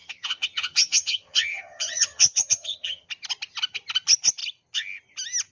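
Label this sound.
shrike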